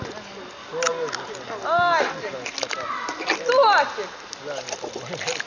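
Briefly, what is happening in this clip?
A small child's high voice babbling and calling without clear words, with a few sharp clinks of a metal spoon against a glass jar as meat is scooped out.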